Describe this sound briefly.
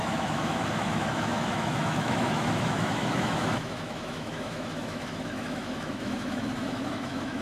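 A 1973 Ford Mustang's 351 cubic inch V8 running through its dual exhaust.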